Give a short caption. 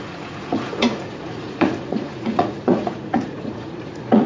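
Chicken pieces sizzling steadily in a frying pan while pizza sauce is stirred in, with utensils knocking and scraping against the pan.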